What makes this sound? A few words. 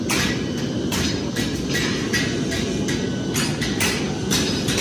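hammer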